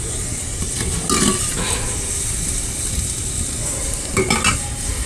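Finely chopped garlic sizzling steadily in hot oil in an aluminium pot, frying until it turns brown. A few sharp clicks come through about one and a half seconds in and again near the end.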